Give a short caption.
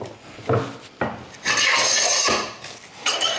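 Cheap metal bench plane scraping and chattering along the edge of a hardwood board in three rough strokes, after a couple of light knocks. The woodworker puts the chatter down to a thin, poorly supported blade that flexes, digs into the harder timber and bounces back out.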